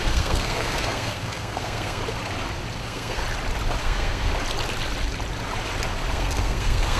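Lake water lapping against a shoreline in small waves, over a fluctuating low rumble.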